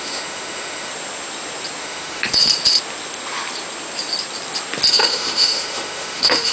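Metal tags on a small puppy's collar clinking in short jingles as the puppy moves: once about two and a half seconds in, a cluster around five seconds, and again near the end.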